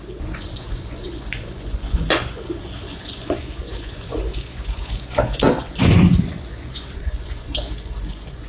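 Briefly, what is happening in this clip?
Onions sizzling and crackling in hot oil in a wok.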